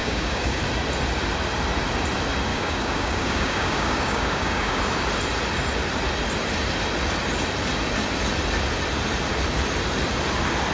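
Empty coal hopper cars of a freight train rolling past, a steady rumble of wheels on the rails.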